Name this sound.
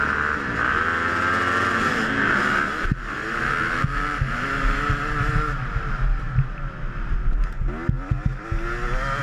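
dirt bike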